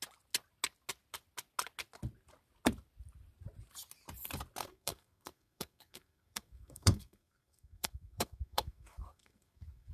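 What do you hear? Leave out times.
Irregular runs of sharp clicks and knocks from cutting up a tuna on a wooden boat's plank deck.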